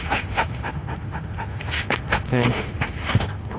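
A dog panting in quick, even breaths close to the microphone, with a couple of sharp clicks partway through.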